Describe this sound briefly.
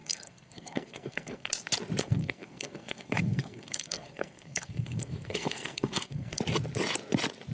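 Close-miked chewing and crunching of shortbread biscuits with chocolate cream spread, full of sharp crackling mouth clicks.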